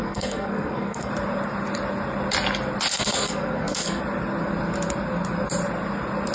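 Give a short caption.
Thin carved soap shavings handled in a plastic tub: scattered light clicks and taps as the pieces drop and knock together, with a few longer crackling rustles as handfuls are crumbled or shuffled. A faint steady hum runs underneath.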